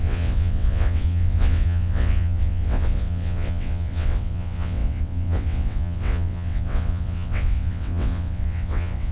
gravel path, steps, birds
last in a walking line
guardian with a cigaret and his discreet impatience
Kyōto-fu, Japan, 1 November 2014, ~16:00